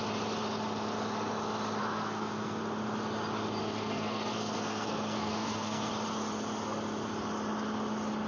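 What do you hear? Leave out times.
Asphalt cold planer's diesel engine running steadily, a constant deep hum.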